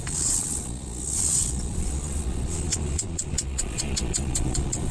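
A car driving, its engine and tyre noise a steady low hum inside the cabin. About halfway through comes a quick run of about a dozen light clicks, around six a second.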